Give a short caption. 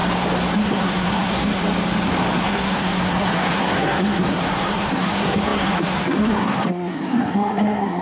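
A loud, steady electrical hum with a constant hiss.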